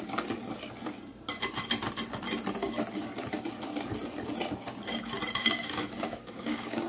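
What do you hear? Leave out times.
Wire whisk beating eggs, sugar and oil in a glass bowl: a fast, steady rattle of the wires against the glass. It stops briefly a few times.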